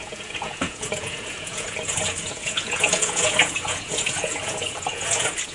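Kitchen faucet running faintly into a stainless steel sink, the stream splashing over a skinned rabbit carcass being rinsed clean by hand, with small irregular splashes and drips.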